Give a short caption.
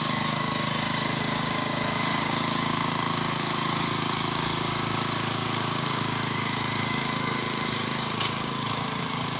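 The 6.2-horsepower engine of a Kubota TR70 walk-behind tiller running steadily at a constant speed, with a few brief clicks spaced through it.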